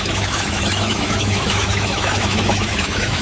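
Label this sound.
pond water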